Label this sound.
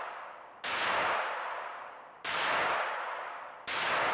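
handgun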